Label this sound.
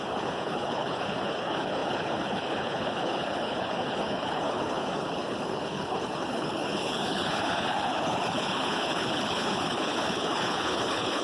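stream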